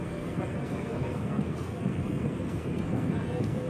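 Boat engines running over churning water and wind on the microphone, a steady loud rumble with faint voices underneath.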